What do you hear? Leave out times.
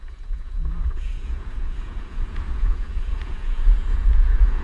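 Wind buffeting a helmet-mounted GoPro's microphone, with the rush of a BMX bike rolling fast over a dirt jump trail; the deep rumble surges and drops away several times.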